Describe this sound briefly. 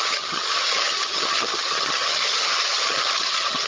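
Shallow river rapids rushing over rocks.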